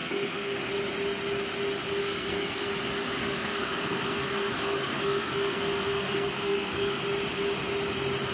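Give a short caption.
Boeing 747 freighter's jet engines running at low taxi power close by as it rolls slowly past. A steady, loud rushing sound with a high whine and a lower hum held throughout.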